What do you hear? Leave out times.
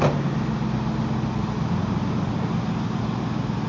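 Classic Range Rover's V8 engine working under load on a steep muddy climb.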